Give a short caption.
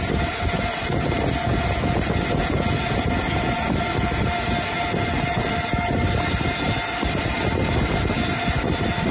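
CNC lathe running with its spindle turning a metal shaft while an insert tool takes a finishing cut: dense, rough mechanical noise with a steady whine throughout.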